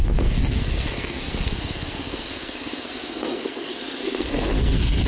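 Pressure washer spraying water through an undercarriage cleaner bar rolled under the car: a steady hiss of spray that eases off in the middle and picks up again near the end, with one sharp click partway through.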